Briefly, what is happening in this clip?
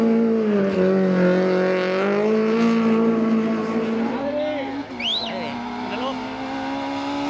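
Peugeot 205 rally car's engine revving hard, its pitch climbing and dropping again and again with gear changes and lifts through corners.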